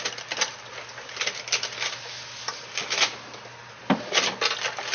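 Rustling and small clicks and taps as baby wipes are pulled from their pack and used to wipe off texture paste, with a sharper knock about four seconds in.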